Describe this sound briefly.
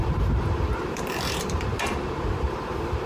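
Torque wrench ratcheting on the front hub axle nut of a 2006 Ford F-150, a string of irregular metallic clicks from the ratchet pawl.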